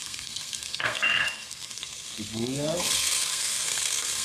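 Minced garlic sizzling in hot oil in a stainless steel stockpot, with a brief clatter about a second in. Near the end chopped onion is tipped in and the sizzle grows louder.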